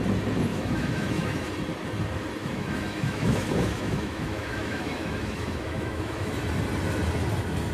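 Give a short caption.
Freight train of tank cars and covered hoppers rolling past close by.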